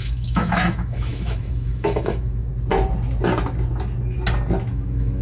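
Small metal parts and hand tools clinking and clattering on a workbench: a few sharp clinks in the first second and around three seconds in, then lighter scattered taps.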